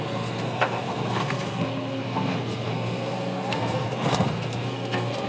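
Volvo hydraulic excavator's diesel engine running steadily under digging load, heard from the cab, with a few sharp knocks and clanks as the bucket and arm work the earth; the loudest knock comes a little past three and a half seconds in.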